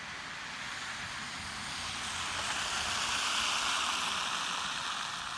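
Car tyres hissing on a wet, slushy road as traffic passes, swelling about two and a half to three and a half seconds in and then easing off.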